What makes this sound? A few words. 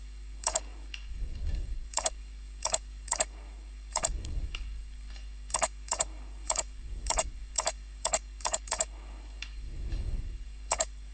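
computer mouse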